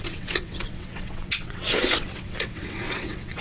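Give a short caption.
Close-miked eating by mouth: chewing and crunching of fried fish and rice.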